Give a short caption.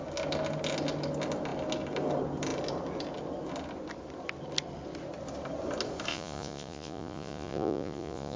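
A thin stream of water pouring from a plastic watering can's spout into a shallow plastic saucer, splashing and trickling steadily, with scattered small clicks and drips.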